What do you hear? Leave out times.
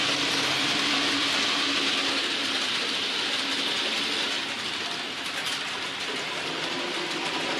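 Electric model trains running on a model railway layout.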